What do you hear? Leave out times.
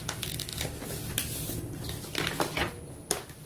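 Sheets of paper being handled and crumpled in irregular bursts, with scattered sharper rustles, as a paper liner for the gecko's tub is readied.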